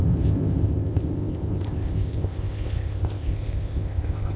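Steady low rumble of a sportfishing boat's engine, with wind buffeting the microphone.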